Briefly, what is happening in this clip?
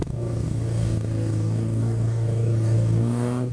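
1959 Triumph TR3A's four-cylinder engine heard from the open cockpit, driven hard. The note climbs with the revs and drops sharply several times at gear changes.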